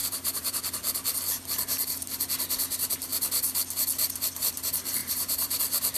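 Graphite pencil scratching faintly across drawing paper in quick, short strokes, several a second, the pencil held on its side to lay down fur texture.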